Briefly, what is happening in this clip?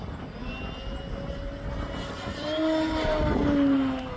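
AJ Aircraft 61-inch Slick radio-controlled aerobatic plane flying overhead.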